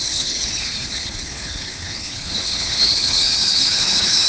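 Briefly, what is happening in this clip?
Traxxas E-Maxx electric RC monster truck's motors whining high, the pitch rising and falling as it is throttled up and down.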